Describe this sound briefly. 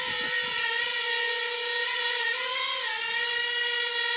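Small coaxial drone's counter-rotating propellers and brushless motors whining steadily in a hover.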